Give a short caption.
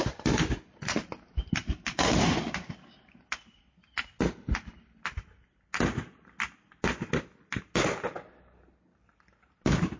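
Fireworks going off: an irregular run of sharp bangs and pops.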